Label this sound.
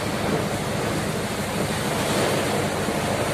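rainstorm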